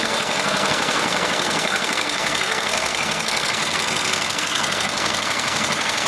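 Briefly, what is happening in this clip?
A 1942 wartime generator set's small single-cylinder air-cooled engine running steadily at speed, a rapid even firing beat. It is running well, like new.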